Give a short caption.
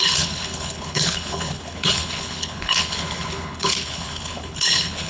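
Long wooden spoon tossing julienned Korean radish with salt and sugar in a glass mixing bowl.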